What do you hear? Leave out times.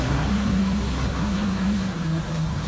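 Engine hum of a passing motor vehicle.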